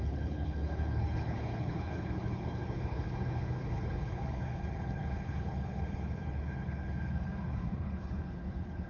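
Bombardier ALP-45DP dual-mode locomotive running in diesel mode, its diesel engines working steadily as it pushes a commuter train away from the station: a steady low rumble. A faint high whine rises slowly in pitch through the second half.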